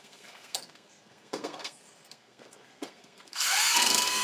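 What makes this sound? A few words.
drill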